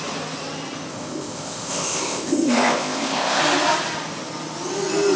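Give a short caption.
Armattan 290 quadcopter's brushless motors and propellers buzzing in acrobatic flight, their pitch rising and falling with several bursts of throttle.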